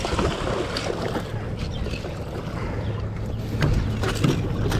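Boat on the water: a steady low engine hum under wind noise on the microphone, with a couple of sharp knocks about four seconds in.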